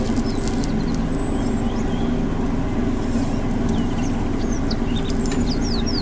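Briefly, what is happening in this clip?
Steady low hum of an idling engine.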